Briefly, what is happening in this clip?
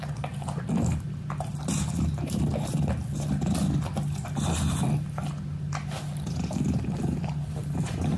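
English bulldog chewing and licking up pieces of tomato, with wet smacks and clicks of its jaws that come in irregular bunches.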